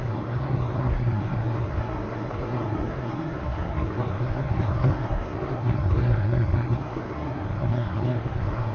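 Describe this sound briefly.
Wind buffeting an outdoor camera microphone: a heavy, steady low rumble that swells and dips.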